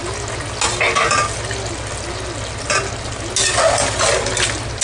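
A steel spoon stirring thick mutton stew in an aluminium pot, scraping and clinking against the pot in short bouts.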